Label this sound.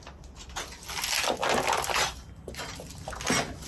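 rustling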